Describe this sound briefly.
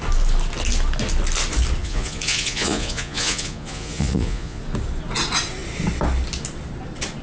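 Scattered clicks, taps and clatter of hard plastic with some rustling, a dozen or so irregular knocks, as a magnetic one-touch card holder is fetched and handled for a freshly pulled card.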